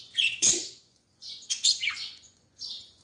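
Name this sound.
budgerigar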